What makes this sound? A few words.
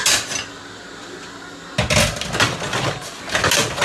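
pot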